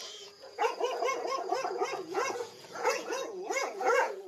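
Dogs whining and yipping in many short, wavering, overlapping cries, starting about a second in after a brief scrape.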